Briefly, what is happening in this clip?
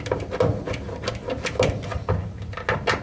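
Irregular metallic clicks, taps and clinks of a screwdriver working on the screws and fittings of a gas furnace's draft inducer blower as it is taken apart.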